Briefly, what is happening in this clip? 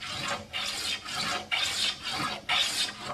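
Bench hand plane taking rapid strokes along the edge of a wooden door frame, shaving it down.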